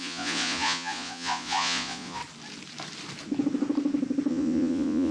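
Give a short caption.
Guinea pigs: a run of short, quick squeaks.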